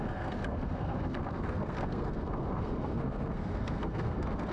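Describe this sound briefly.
Wind rushing over the microphone of a camera on a mountain bike being ridden along a dirt trail, with a steady loud noise and frequent short clicks and rattles from the bike over rough ground.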